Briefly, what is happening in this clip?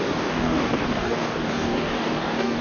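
Steady rush of surf and wind, with the faint drone of outboard boat engines running through the chop.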